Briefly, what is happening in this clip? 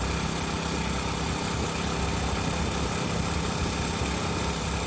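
Motorcycle engine running steadily while the bike is ridden along the road, with road and wind noise.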